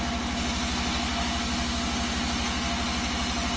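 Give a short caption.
Band sawmill running steadily, its motor humming under the hiss of the spinning blade.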